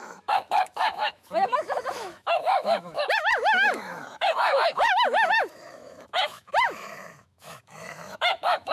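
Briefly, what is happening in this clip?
Pug barking and yapping over and over in short, sharp bursts.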